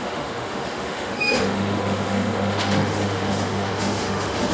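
A soft-serve ice cream machine gives a short beep, and its motor starts a steady low hum about a second in while mix is drawn out through the dispensing spout, with a few light knocks.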